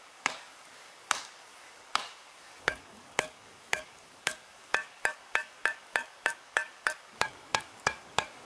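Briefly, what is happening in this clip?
Hand forging with a stone hammer on hot axe stock: sharp, irregular blows.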